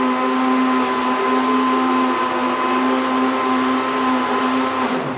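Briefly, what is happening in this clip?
High-powered countertop blender running at a steady high speed, puréeing a thick blueberry and soaked-cashew cream.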